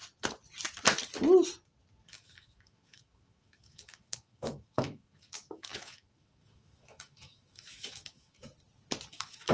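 Tarot cards being shuffled and handled: scattered soft flicks, slaps and rustles of card stock with quiet gaps between.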